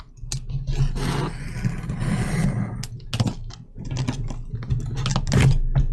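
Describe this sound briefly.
A craft knife slitting the packing tape along a cardboard box's seam.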